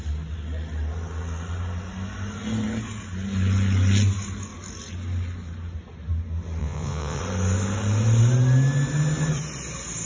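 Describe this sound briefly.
Volkswagen hybrid racing truck's diesel engine running on the track, its note rising again and again as it accelerates through the gears.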